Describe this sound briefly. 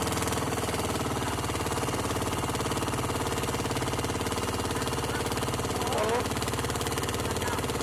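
An outrigger boat's engine running steadily at a constant speed while the boat is under way.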